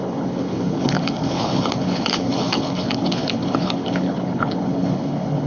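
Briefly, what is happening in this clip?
A cat biting and chewing a raw day-old chick.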